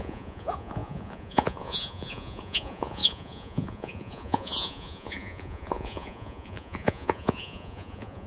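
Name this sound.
tennis ball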